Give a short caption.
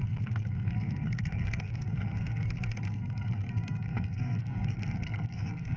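Steady loud rumble of a fat bike ridden fast over a snowy trail: the fat tyres rolling on snow and wind rushing over a handlebar-mounted camera's microphone.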